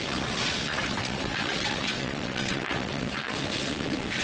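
Steady wind buffeting the microphone, with about half a dozen short, sharp snaps and clicks from a large cloth sunshade being shaken out and handled; the loudest snap comes about three seconds in.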